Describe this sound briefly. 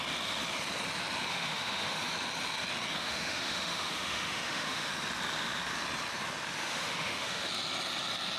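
A steady hiss of a portable gas stove with a pot of soup at the boil.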